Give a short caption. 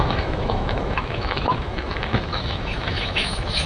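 Ferro rod scraped against a knife spine.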